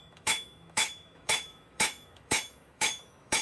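A blacksmith's hammer striking steel on an anvil in a steady rhythm, about two blows a second, nine in all. Each blow has a short, high, metallic ring.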